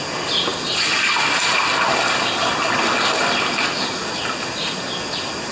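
Cleaning solution poured from a stainless steel pot into the metal tank of an ultrasonic cleaner: a trickling, splashing pour that starts about half a second in and tapers off.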